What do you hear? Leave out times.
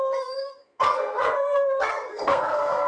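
Two dogs howling together, their long wavering howls overlapping.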